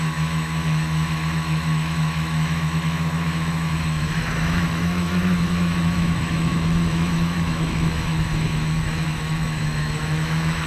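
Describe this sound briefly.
Tricopter's three motors and propellers whirring steadily at close range, heard from a keychain camera mounted on the aircraft.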